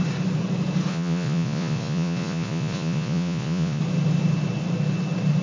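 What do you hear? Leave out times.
A steady low mechanical hum.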